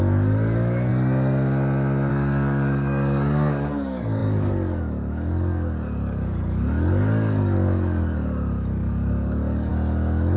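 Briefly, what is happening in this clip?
Hero HF Deluxe's single-cylinder four-stroke engine under load while the motorcycle rides through sand, its pitch rising and falling as the throttle is opened and eased.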